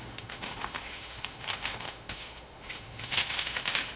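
Clear plastic bags crinkling and rustling as they are handled, with scattered light clicks and crackles, thicker about halfway through and again near the end.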